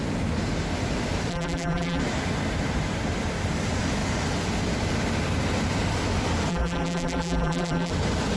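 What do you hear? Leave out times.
Rough sea.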